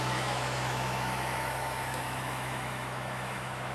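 Steady low hum under an even rushing background noise, with a faint thin tone above it; no speech.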